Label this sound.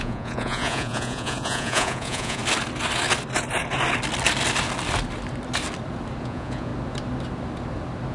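packaging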